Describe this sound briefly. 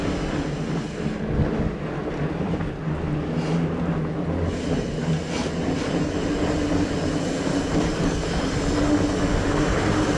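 Mountain bike riding a dirt singletrack trail.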